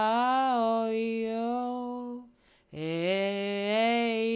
"dead drops sonore à distance"
Questionnement et détournement du langage sont les sujets abordés à travers l’installation de ces deux Deads Drops sonores. Entre la ville de Rennes et Barcelone les fichiers sonores contenus dans ces Dead Drops constituent un moyen de communication par l’utilisation d’un langage abstrait, voire d’un nouveau langage, à la manière d’Isidore Isou dans son œuvre « traité de brave et d’éternité » ou encore Guy Debord qui explore le détournement au près des lettristes.
Dans la dead drop de Barcelone se trouve l’élocution des consonnes de la description du projet, alors que dans celle de Rennes l’élocution des voyelles. Cela opère donc une discussion entre les deux villes par un dialogue de mise en abîme à la sonorité absurde faisant appel à la notion de répétition et de non-sens.